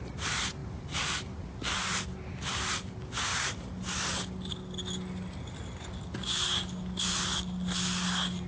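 A Slick 'N Easy grooming block scraping in short strokes over a horse's thick, shedding winter coat, about two strokes a second, with a pause of about two seconds near the middle before the strokes resume. A low steady hum runs underneath.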